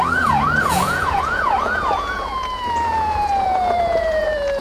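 Police siren yelping, sweeping rapidly up and down about twice a second, then winding down in one long falling tone that cuts off near the end, over the low rumble of vehicle engines.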